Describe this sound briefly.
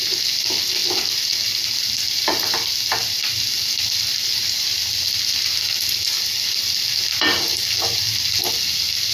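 Fritters shallow-frying in oil in a cavity pan.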